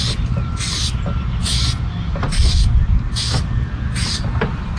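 Aerosol spray-paint can hissing in six short bursts, about one every 0.8 s, as light coats of blue paint are sprayed onto a car's interior trim panel. A steady low rumble runs underneath.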